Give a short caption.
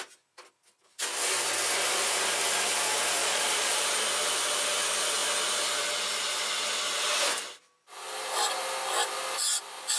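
Metalworking on steel angle iron.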